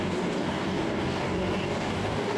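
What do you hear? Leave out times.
A truck engine running steadily at idle, with people talking around it.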